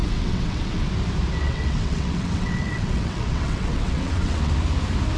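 Steady low rumble of street noise on a city road. About one and a half seconds in come two short high beeps, a second apart.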